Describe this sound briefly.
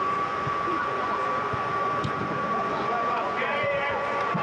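Steady hum of the air-supported sports dome's blower machinery, with a constant whine, under intermittent shouts and calls from players on the pitch.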